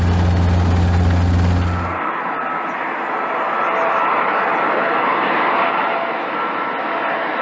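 A helicopter's steady low drone for about two seconds. It then cuts abruptly to an Airbus A380 jet airliner on landing approach: a steady rushing engine noise with a faint high whine, swelling slightly and easing off near the end.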